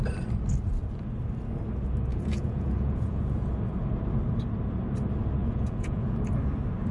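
Steady low road and engine rumble heard inside the cabin of a moving car, with a few faint clicks over it. It cuts off abruptly near the end.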